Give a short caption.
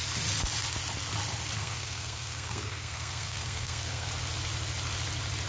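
Eggplant pieces frying in hot oil with tomato and spices, sizzling steadily while being stirred.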